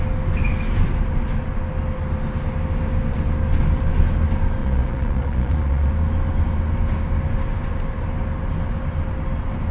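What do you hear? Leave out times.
Inside a moving 2018 ADL Enviro400 MMC double-decker bus with a Euro 6 engine and Voith automatic gearbox, cruising at steady speed.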